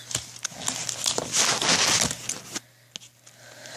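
Plastic blister packaging of a Pokémon card pack crinkling and crackling as it is handled and pried open by hand: a run of sharp crackles over the first three seconds, loudest twice near the middle, then a short lull.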